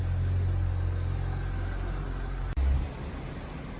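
Low, steady rumble of a motor vehicle engine running. It breaks off abruptly about two-thirds of the way in with a short, louder low thump, then goes on more quietly.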